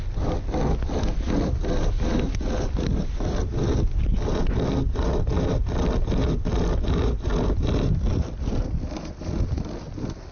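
Hand saw cutting through a silver birch log in quick, even back-and-forth strokes, about three a second, stopping near the end.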